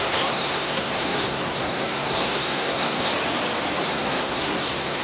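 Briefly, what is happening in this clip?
Outdoor ambience: steady rustling and light scuffing around a dog on a leash on dry grass and leaves.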